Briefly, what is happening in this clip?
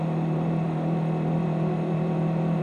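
Suzuki GSX-S150's single-cylinder engine through its stock exhaust, running at a low steady note.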